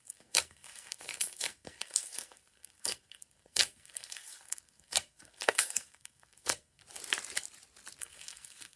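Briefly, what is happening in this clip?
Hands squeezing and kneading a large blob of glossy pink slime, giving irregular wet crackles and sharp pops, in dense clusters.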